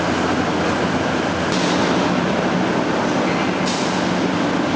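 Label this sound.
factory machinery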